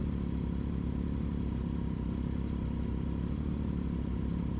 Sound effects > Other mechanisms, engines, machines
Description (Motorcycle) "Motorcycle Idling: distinctive clicking of desmodromic valves, moving pistons, rhythmic thumping exhaust. High-detail engine textures recorded from close proximity. Captured with a GoPro Hero 4 on the track at Alastaro.The motorcycle recorded was a Ducati Supersport 2019."